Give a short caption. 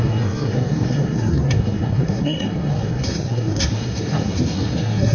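Cabin sound inside a Scania OmniLink CK94UB city bus under way: the diesel engine's low drone with road noise and a few light rattles.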